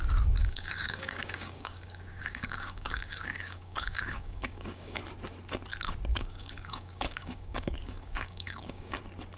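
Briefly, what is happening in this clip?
A person chewing crunchy snack food very close to a microphone: a run of many small crunches and mouth clicks as it is chewed.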